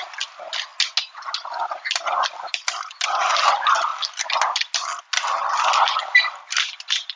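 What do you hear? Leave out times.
A squeegee pushing wet epoxy primer across broom-finished concrete: irregular wet crackling and clicking with scraping, heard from across the floor.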